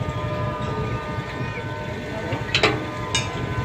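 Distant train approaching on the line: a steady low rumble with a few faint steady tones over it. Two brief sharp sounds come about three seconds in, the first the louder.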